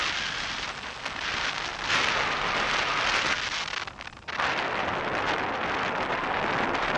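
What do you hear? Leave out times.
Loud wind noise from airflow over the microphone of a camera mounted on a hang glider's wing in flight.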